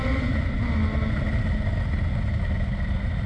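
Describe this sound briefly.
Kawasaki ZR7's air-cooled inline-four breathing through an aftermarket MTI exhaust, running steadily at cruising revs in a road tunnel.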